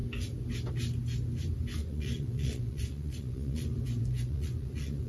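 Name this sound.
safety razor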